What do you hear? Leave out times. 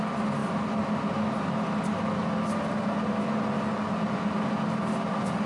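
Steel parts and chain clinking and knocking on a steel worktable as they are handled, a few sharp clinks at a time, over a steady hum.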